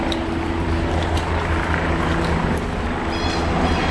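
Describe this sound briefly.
A steady low engine drone under outdoor street noise.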